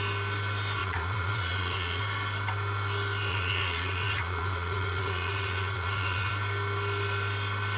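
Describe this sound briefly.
Hand lens edger's motor humming steadily as a plastic ("fiber") bifocal lens is ground against its spinning wheel: a rasping grind that swells and fades as the lens is pressed on and eased off, with a few sharp ticks.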